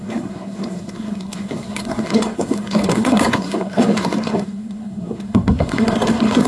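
A hand squishing and mixing soft, sticky cookie batter in a glass bowl: a run of small, irregular wet clicks and squelches. It is busiest from about two seconds in, with a short pause just before the last stretch.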